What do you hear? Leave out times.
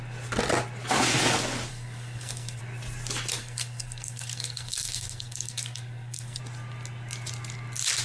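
Foil wrappers of Panini Prizm baseball card packs crinkling as they are handled, with scattered crackles.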